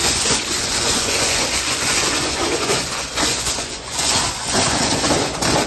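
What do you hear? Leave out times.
Aluminum foil crinkling and rustling as it is crumpled and pressed by hand around a gas griddle's burner tube, with many small crackles.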